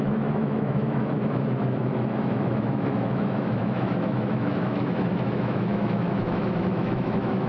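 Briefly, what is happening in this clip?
Many single-engine propeller planes flying over in a mass formation: a loud, steady, layered drone of piston engines, with the engine notes slowly shifting in pitch as the formation passes.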